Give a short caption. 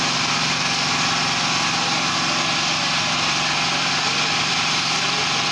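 Loud, steady drone of a running engine, unchanging in pitch and level.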